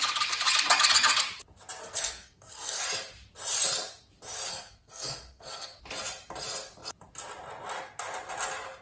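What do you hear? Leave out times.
Sanding sticks and a sanding sponge rubbed over the filled seam of a plastic model ship hull, smoothing it down.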